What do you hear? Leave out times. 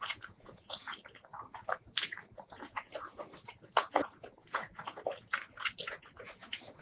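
Close-miked eating of rice and raw vegetables with sambal terasi: crunchy bites and wet chewing and lip smacks, many irregular crackles and clicks.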